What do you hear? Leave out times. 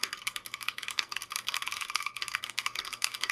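Klippe T mechanical keyboard with lubed Tecsee Purple Panda tactile switches, a brass plate and PBT keycaps, typed on quickly and continuously for about half the time.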